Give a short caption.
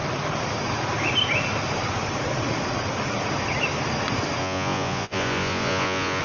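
Steady noise of running river water.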